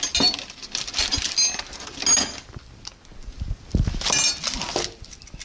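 Steel wrenches clinking against each other inside a worn plastic-wrapped bundle as it is lifted and set down, with the wrapping rustling. There is a series of clinks, with two loud ringing ones, about two and four seconds in; the second is the loudest.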